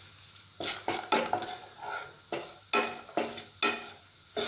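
Wooden spatula stirring and scraping cashews around a non-stick kadhai as they fry in a little ghee, in short strokes about two a second from about a second in.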